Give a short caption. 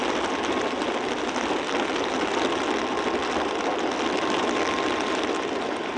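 Narrow-gauge steam train, the 1867 George England 0-4-0 saddle tank Welsh Pony hauling a rake of wagons, running past.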